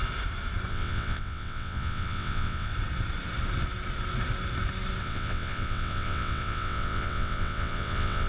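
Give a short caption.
Wind rushing over the microphone of a camera on a moving motorcycle, with the motorcycle's engine running steadily underneath, its pitch drifting slowly with the throttle.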